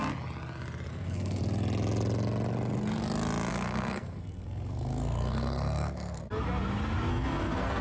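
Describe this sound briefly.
Fourth-generation Chevrolet Camaro doing a long burnout.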